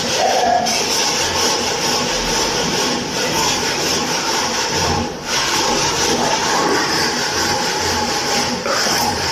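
A hand tool rubbing and scraping over wallpaper pressed against a wall: a continuous scratchy rubbing that breaks off briefly about five seconds in.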